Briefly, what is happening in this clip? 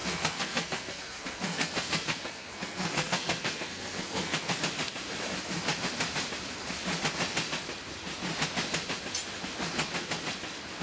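Loaded coal cars rolling past.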